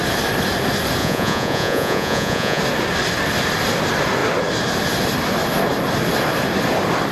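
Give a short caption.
Jet fighters taxiing, engines running with a steady high whine over a broad rush: first F-16s.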